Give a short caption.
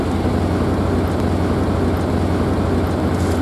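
Steady low hum of a running engine with an even background rush, and a few faint light clicks.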